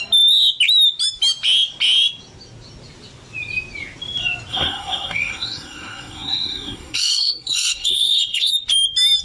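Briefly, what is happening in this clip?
Oriental magpie-robin singing.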